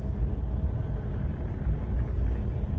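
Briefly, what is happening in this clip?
Steady low rumble of the ferry Salamanca under way, its engines and machinery droning through the hull into the passenger deck.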